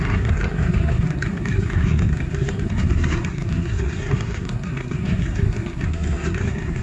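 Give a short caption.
Small fishing boat's engine running steadily at low speed, a constant hum over a low rumble.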